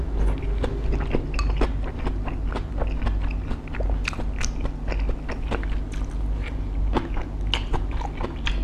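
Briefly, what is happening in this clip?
Close-up chewing and biting of bánh khọt, crispy fried Vietnamese mini rice cakes with a meat filling, with many short, irregular crunches of the fried crust.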